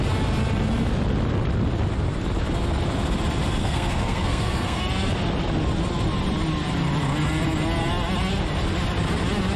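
Racing kart engine at full race pace, heard close up from the driver's seat. Its note drops in pitch about halfway through as the kart slows for a bend, then climbs again as it accelerates out.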